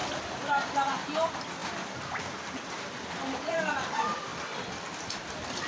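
Steady rain hiss, with faint voices in the background.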